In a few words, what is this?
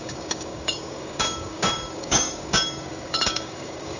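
hammer on anvil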